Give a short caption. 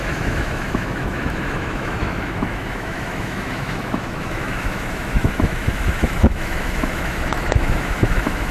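Car driving on a rain-soaked road.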